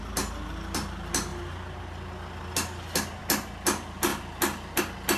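Hammer blows, three spaced strikes, then after a pause a quick even run of nine, about three a second, over the low steady running of a tractor engine.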